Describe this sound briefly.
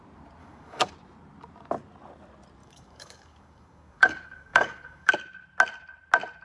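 Hammer blows on framing lumber, driving nails: two single knocks.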